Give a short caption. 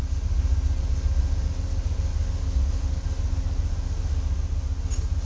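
Domestic cat purring close to the microphone.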